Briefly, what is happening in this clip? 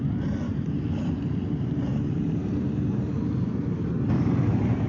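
Engines of lifted mud trucks and off-road vehicles running through a mud pit, with several rising and falling revs.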